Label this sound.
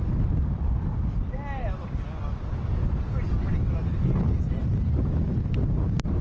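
wind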